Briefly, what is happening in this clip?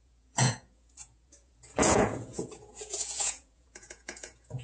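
Kitchen utensils and dishes being handled: three separate knocks and clinks.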